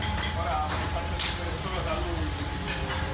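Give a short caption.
Commercial kitchen noise: a steady low hum with a thin constant tone over it, scattered clatter and knocks of pans and utensils, and indistinct voices in the background.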